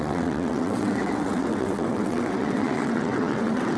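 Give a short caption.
A pack of BriSCA F1 stock cars' V8 engines racing, many engines overlapping, each revving up and down as the cars pass and corner.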